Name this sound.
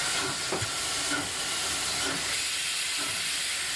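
steam train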